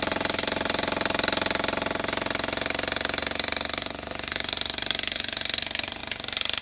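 Corded electric demolition hammer breaking up a concrete slab: a rapid, steady hammering of the chisel bit into the concrete, which stops shortly before the end.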